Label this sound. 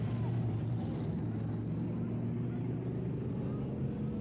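race car engine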